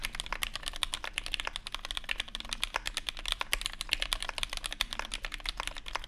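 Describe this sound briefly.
Fast, steady touch-typing on an Alice-layout mechanical keyboard with lubed vintage West German Cherry MX Black linear switches, GMK keycaps, a POM half-plate and neoprene dampening in an aluminium case.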